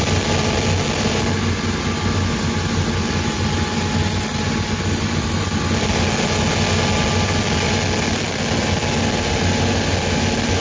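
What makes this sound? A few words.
marine diesel engine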